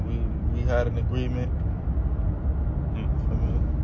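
Steady low rumble of a car's interior, the sound of a car seen from inside its cabin, with a man talking faintly over it in a phone recording.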